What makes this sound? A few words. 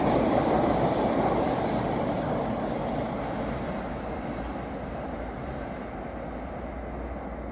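metro train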